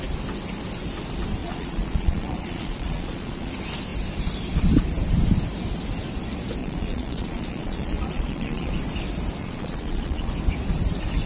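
Steady high chirring of insects, over a low rumble of wind on the microphone that swells briefly about four and a half seconds in.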